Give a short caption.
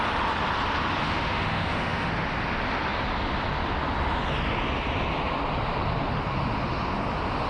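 Road traffic on a busy city avenue: a steady hum of passing cars.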